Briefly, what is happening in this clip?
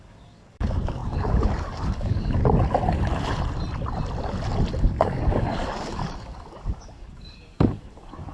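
Paddling a fishing kayak.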